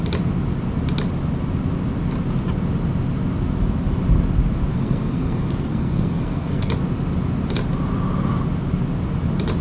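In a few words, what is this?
computer mouse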